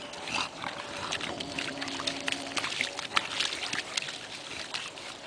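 A bulldog wading through a shallow muddy puddle: irregular splashes and squelches of its paws in water and wet mud.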